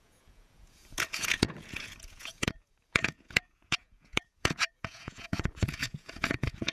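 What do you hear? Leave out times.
Tall grass rustling and brushing against a hand-held camera.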